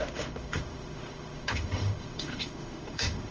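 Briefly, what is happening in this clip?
Close-up eating sounds: slurps and chewing of a saucy tofu and squid stir-fry, with scattered light clicks of a metal spoon.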